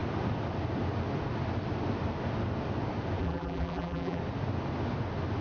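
A colliery's underground train running along its track, a steady rumble heard from inside its metal carriage.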